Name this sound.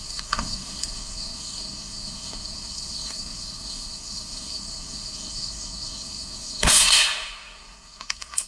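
air rifle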